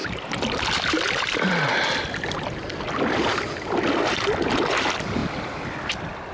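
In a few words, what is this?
fish splashing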